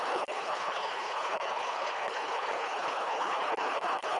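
Steady roar of an airliner's jet engines at takeoff power as it lifts off, an even noise that holds constant without any clear change.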